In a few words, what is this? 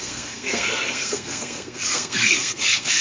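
fabric rubbing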